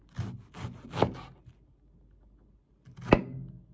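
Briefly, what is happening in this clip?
Knife slicing a banana blossom thinly against a chopping board.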